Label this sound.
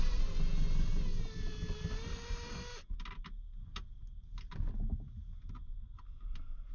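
cordless screwdriver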